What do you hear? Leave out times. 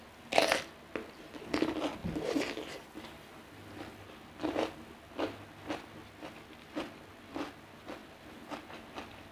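Close-up mouth sounds of a person eating.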